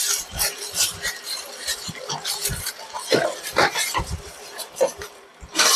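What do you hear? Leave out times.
Plastic-gloved hands rubbing and patting crispy-fry flour onto a whole red tilapia in a stainless steel bowl: soft, irregular rasping with occasional light knocks against the bowl.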